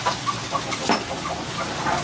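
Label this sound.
knife chopping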